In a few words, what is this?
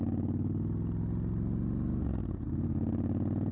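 motorcycle engine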